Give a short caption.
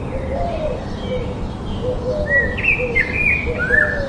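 Small birds chirping.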